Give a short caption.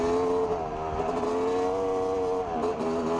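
Yamaha YZ250 two-stroke single-cylinder engine revving up and down over and over as the throttle is worked on a rough trail.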